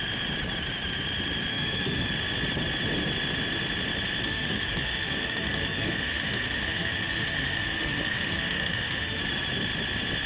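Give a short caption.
Latrax RC car's small electric motor whining steadily at speed over a dense rumble of tyres on tarmac, heard close through the car's onboard camera microphone.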